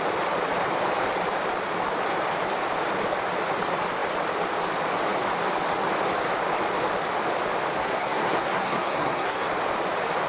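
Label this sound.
stream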